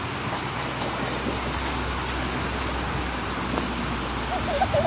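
Steady rush of river water, with light splashing from swimmers.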